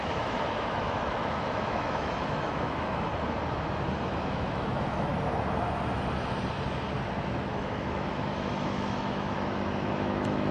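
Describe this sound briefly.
Jet airliner engines running: a steady, dense noise with a faint whine.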